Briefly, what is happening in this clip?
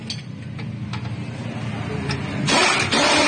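Cordless impact wrench running on a bolt under the van.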